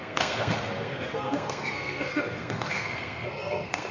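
Badminton rally: several sharp racket strikes on the shuttlecock, with shoes squeaking briefly on the court floor and voices in the hall behind.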